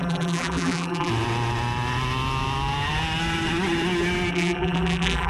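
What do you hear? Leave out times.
IAME KA100 100cc two-stroke kart engine at racing speed, heard from on board.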